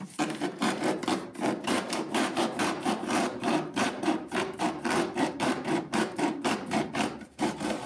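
Hand-held hacksaw blade sawing through a white plastic fitting in quick back-and-forth strokes, about four a second, stopping a little past seven and a half seconds in.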